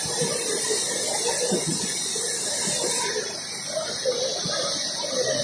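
Steady rushing hiss of a hydroelectric spillway discharging, a heavy jet of water crashing down into spray, with faint voices talking underneath.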